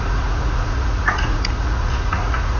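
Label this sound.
computer mouse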